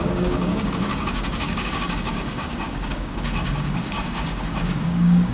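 Pencil scratching on paper in quick, short, rapid strokes, strongest over the first half, as the dark of the pupil is layered in. A brief low hum comes near the end.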